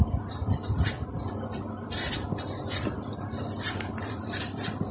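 Pilot felt-tip marker writing, its tip scratching across the sheet in a run of short, uneven strokes. The strokes start about half a second in and stop just before the end.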